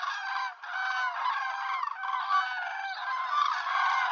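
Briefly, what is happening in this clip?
A large flock of common cranes calling, many loud trumpeting calls overlapping in a dense, continuous chorus.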